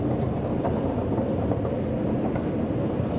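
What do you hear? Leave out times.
Escalator running as it is ridden up to the top landing: a steady mechanical rumble of the moving steps and drive.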